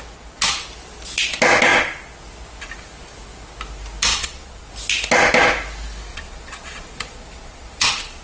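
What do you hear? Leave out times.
Heated, spring-loaded desoldering iron (solder sucker) being pressed onto IC pins and fired.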